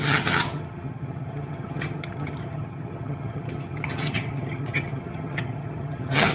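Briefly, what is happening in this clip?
Kitchen knife slicing an onion on a cutting board.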